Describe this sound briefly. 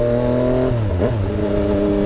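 Yamaha MT-09's three-cylinder engine heard from the saddle, its revs climbing slowly under way.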